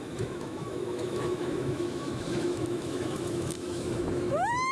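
Roller coaster train running along its track, a steady rumble with a low hum. About four and a half seconds in, a rider lets out a high scream that rises and then holds.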